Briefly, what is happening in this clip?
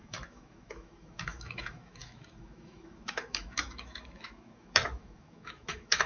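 Typing on a computer keyboard: irregular keystrokes in short runs, with brief pauses between them.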